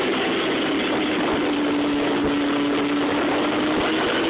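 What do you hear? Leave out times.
Sport motorcycle engine, the rider's own Yamaha R6, heard through a phone inside the helmet under a loud, steady rush of wind noise. The engine note falls and rises in pitch several times with throttle and gear changes as it rides along.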